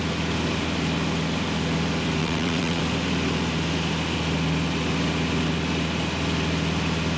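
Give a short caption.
Cessna 150's four-cylinder Continental O-200 engine and propeller heard from inside the cabin, a steady drone in flight.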